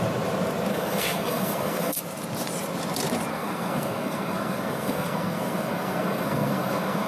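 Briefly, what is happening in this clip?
Steady car road and engine noise heard from inside the moving car.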